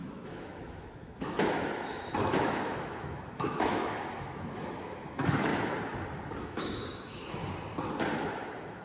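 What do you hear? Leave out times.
Squash rally.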